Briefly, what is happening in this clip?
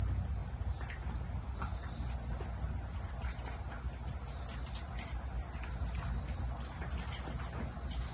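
Steady high-pitched chorus of insects, with scattered faint clicks from a cat eating dry kibble from its bowl.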